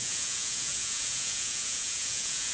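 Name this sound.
hiss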